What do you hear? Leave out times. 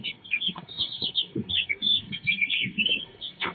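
A flock of young chicks peeping constantly: many short, high chirps overlapping one another, with scattered soft taps and scratches among them.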